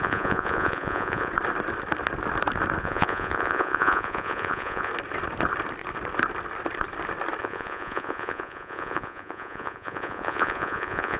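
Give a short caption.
Heavy rain drumming steadily on a vehicle's roof and windshield in a strong storm, with many small drop impacts in the hiss.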